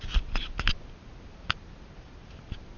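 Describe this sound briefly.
Handling noise of a handheld camera carried on a walk.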